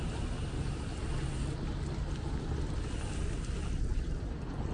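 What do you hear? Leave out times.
Wind buffeting the microphone of a moving bicycle camera: a steady, fluttering low rumble.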